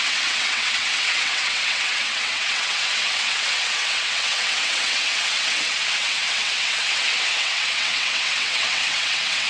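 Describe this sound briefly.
HO scale model trains running on the layout.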